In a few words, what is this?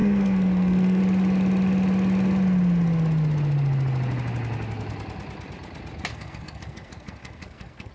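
leaf vacuum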